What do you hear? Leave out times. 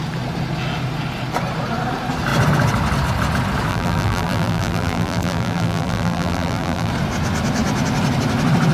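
A boat's outboard motor idling along with a pickup truck's engine.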